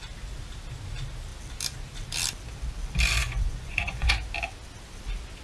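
A few short metallic scrapes and clicks as a threaded bushing press tool is turned with a wrench, drawing a rubber bushing into an aluminium BMW E39 rear lower control arm.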